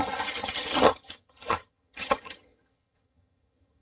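Plastic packaging crinkling and rustling: a dense rustle for about a second, then two short rustles, as a plastic-wrapped chainsaw guide bar and its plastic cover are handled over a cardboard box. A soft low bump near the end.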